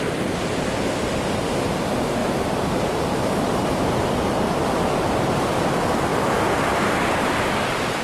Soundscapes > Nature
beach morning - 12.22.23
Waves break on the shore, and other voices can be heard in between waves. Santa Cruz, California